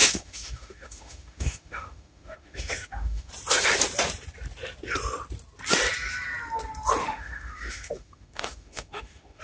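Plastic-wrapped paper towel packs rustling and crinkling as they are handled, in scattered short bursts. A brief high-pitched, wavering voice-like sound comes in about five and a half seconds in.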